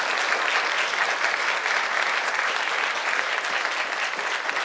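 Congregation applauding steadily, a dense crackle of many hands clapping.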